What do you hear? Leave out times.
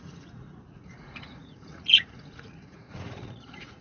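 Budgerigar chirps: short sharp calls.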